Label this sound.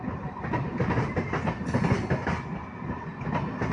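train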